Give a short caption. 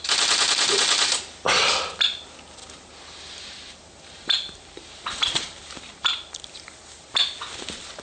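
A young turkey flapping its wings in several short bursts.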